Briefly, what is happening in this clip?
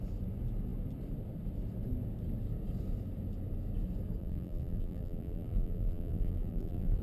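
Cabin noise of a 2012 Jeep Wrangler Sahara on the move: a steady low rumble of its 3.6-litre Pentastar V6 and tyre and road noise, with a few light knocks now and then.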